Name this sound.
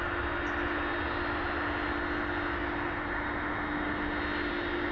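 jet engine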